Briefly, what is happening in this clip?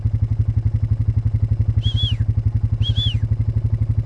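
A vehicle engine running steadily, with an even low pulsing drone.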